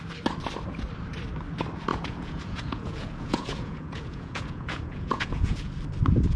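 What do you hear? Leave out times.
A tennis rally on a clay court.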